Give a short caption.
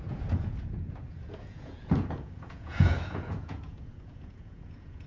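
A chair being pulled out and knocking as a person sits down at a table.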